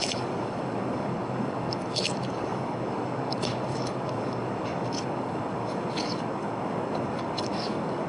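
Boning knife cutting and scraping along the spine of a venison saddle on a wooden board: faint, with a few short clicks and scrapes, the sharpest a little over three and a half seconds in.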